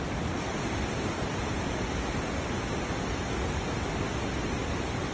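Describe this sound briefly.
Rushing water of a large waterfall, a dense, even noise at a constant loud level. It starts and stops abruptly.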